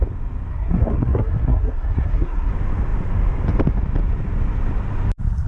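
Wind buffeting an action-camera microphone: a loud, uneven low rumble with scattered knocks, cutting out for an instant about five seconds in.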